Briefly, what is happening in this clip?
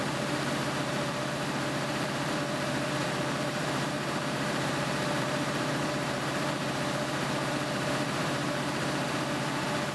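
2008 Cummins 250 kW standby diesel generator set running steadily under full rated load on a load bank, its engine held at a constant governed speed.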